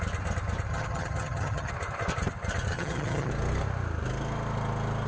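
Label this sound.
engine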